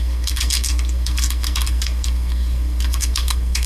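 Typing on a computer keyboard: keystrokes in short, quick runs with brief pauses between them, over a steady low hum.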